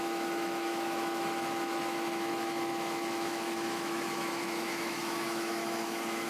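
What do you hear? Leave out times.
Pneumatic vacuum conveyor for plastic resin running.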